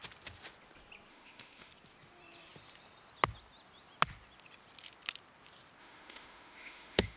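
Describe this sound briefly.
Hatchet chopping kindling on a wooden chopping block.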